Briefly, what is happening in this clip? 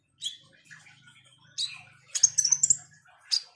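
Caged male kolibri ninja (Van Hasselt's sunbird) singing: rapid, high, thin chirps and short buzzy trills in quick bursts, with brief pauses between phrases.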